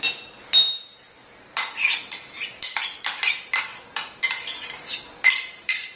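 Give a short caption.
Metal spoon clinking and scraping against a small ceramic cup, knocking chopped onion out into a bowl: a couple of ringing clinks in the first part.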